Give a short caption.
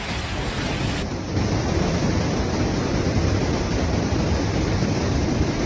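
Heavy rain pouring down in a storm, a steady dense hiss.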